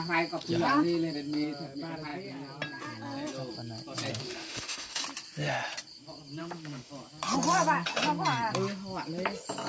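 Metal spoon clinking and scraping against an aluminium bowl as a minced mixture is stirred, with crickets chirping steadily in the background and voices at times.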